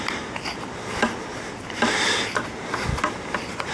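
Handling noise from a metal microscope lamp housing and its cord: light rubbing with a few sharp clicks, about five over the four seconds.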